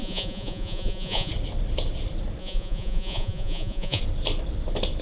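Black paper rustling and crackling in irregular clicks as it is handled and wrapped around a cardboard toilet paper roll.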